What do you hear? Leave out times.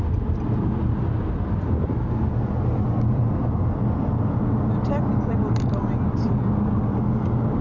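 Steady road and engine noise inside a moving car's cabin at highway speed, with a few faint clicks.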